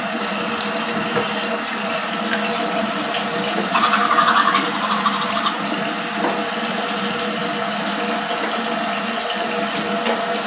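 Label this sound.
water tap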